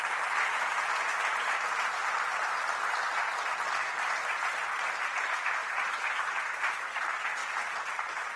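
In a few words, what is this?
audience applause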